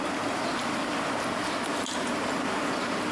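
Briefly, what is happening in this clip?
Close-miked chewing and wet mouth sounds of someone eating, over the steady noise of an electric fan.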